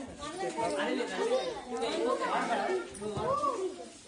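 Many voices talking at once: a group of children and adults chattering, with no single voice standing out.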